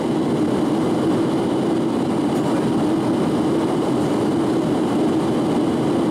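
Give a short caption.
Steady drone of an aircraft in flight heard inside the cabin: even engine and airflow noise with a low hum, holding level.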